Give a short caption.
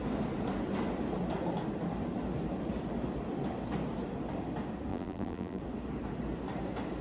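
R46 subway train pulling out past the platform, its wheels clattering over the rail joints.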